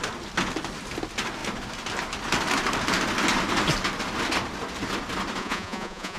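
Rain falling, with many drops tapping irregularly on nearby surfaces.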